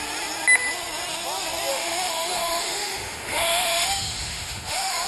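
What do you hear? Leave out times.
Several 1/8-scale nitro RC buggy engines buzzing, their pitch rising and falling as the cars accelerate and brake around the track.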